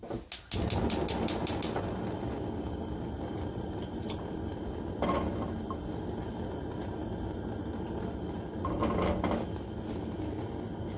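Gas stove igniter clicking rapidly, about seven clicks a second for just over a second, as the burner lights and then runs with a steady low rush under the frying pan. Asparagus pieces laid into the oiled nonstick pan make two brief louder patches, around five and nine seconds in.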